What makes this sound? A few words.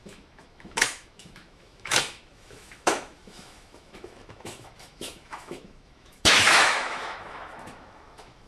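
rifle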